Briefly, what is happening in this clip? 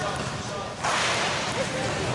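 Echoing sound of an indoor basketball game in a sports hall: players' voices and calls.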